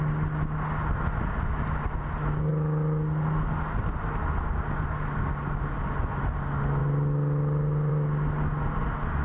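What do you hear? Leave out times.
Audi TT 3.2's VR6 engine and exhaust running on the move. Its note climbs slowly over several stretches of throttle and breaks off between them, over steady tyre and wind noise.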